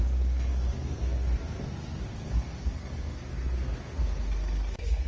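Outdoor roadside background noise dominated by a loud, uneven low rumble that swells and drops, with a steady hiss above it.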